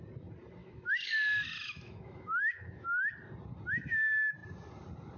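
Young Alexandrine parakeet giving a run of short whistled calls, each sliding sharply up in pitch and then held. The first, about half a second in, is the longest and loudest, and three or four shorter ones follow over the next few seconds.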